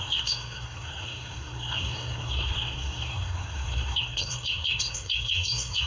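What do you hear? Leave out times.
A small bird chirping in three bursts of quick, sharp, falling high notes, over a steady high-pitched buzz.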